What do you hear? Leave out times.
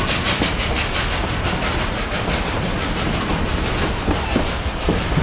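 Cars of the Cumbres & Toltec narrow-gauge steam train rolling along the track, heard from an open gondola car: a steady rumble with a quick, even clickety-clack of wheels over the rails.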